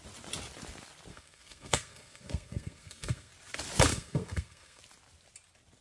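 Dry leaves and twigs crunching and snapping in an irregular string of cracks, loudest about one and a half and three and a half seconds in, fading out about four and a half seconds in.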